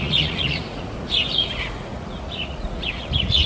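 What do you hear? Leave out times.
Small birds chirping repeatedly in short, quick bursts.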